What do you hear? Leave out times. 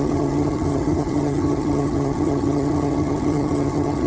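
A G class diesel-electric locomotive's EMD two-stroke V16 engine idling while the locomotive stands still, heard from inside its cab as a steady drone with a constant hum and a fast even low pulse.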